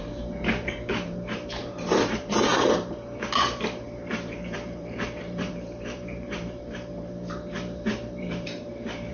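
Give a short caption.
Thin instant ramen noodles being slurped and eaten with chopsticks: a series of short slurps.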